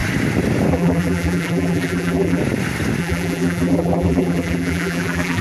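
Small waterfall spilling over a stone ledge into a pond, a steady splashing rush, with wind buffeting the microphone underneath.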